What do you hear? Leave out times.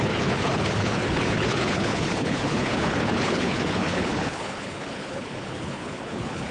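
Powerboats running at speed through choppy water: a hiss of spray and wake over a low engine drone, with wind on the microphone.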